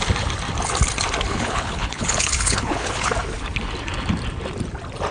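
Hooked bass splashing at the surface just after striking a Spook topwater lure, with a sharp knock about a second in.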